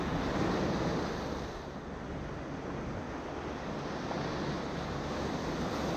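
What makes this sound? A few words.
ocean waves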